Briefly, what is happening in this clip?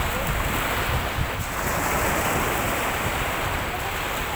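Small sea waves washing in the shallows, with wind buffeting the microphone in a low rumble.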